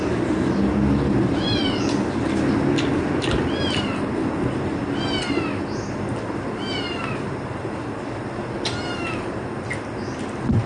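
An animal calling repeatedly in short, high cries that fall in pitch, one every second or two. A single sharp knock about ten and a half seconds in is the loudest sound.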